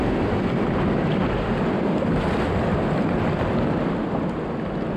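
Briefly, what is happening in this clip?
Water splashing and sloshing around a kayak.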